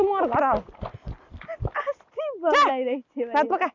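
Women's voices shouting and crying out as they scuffle, in short broken calls; the loudest, highest cry comes near three seconds in, rising and then falling in pitch.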